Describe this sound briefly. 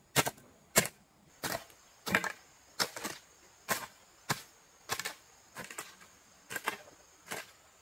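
Wood being chopped with a blade.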